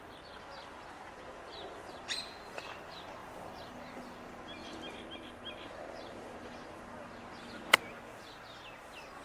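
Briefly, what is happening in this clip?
Birds chirping in the background.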